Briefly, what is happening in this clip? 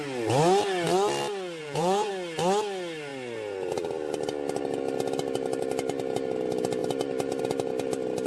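Ported 70cc two-stroke chainsaw running.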